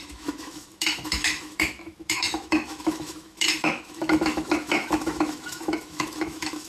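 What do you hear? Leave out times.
Light ticks and rustles as polystyrene packing peanuts are dropped into a glass jar of petrol.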